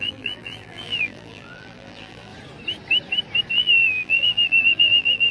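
Clear, loud whistled notes: a quick run of short rising notes ending in one longer falling note, then after a pause a second run that turns into a fast wavering trill and stops near the end.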